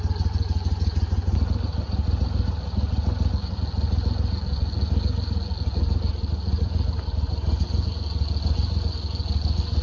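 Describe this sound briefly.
Go Devil mud motor on a flat-bottom boat running steadily at low throttle, a continuous low engine rumble as the boat creeps forward.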